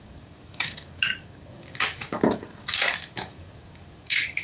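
Kitchen knife cutting long green peppers into pieces on a plate: a string of short crisp crunches and clicks of the blade through the pepper and onto the plate.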